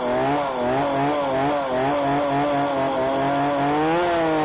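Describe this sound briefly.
Goped G2D Sport scooter's small two-stroke engine revved hard over and over while standing, its pitch swinging up and down.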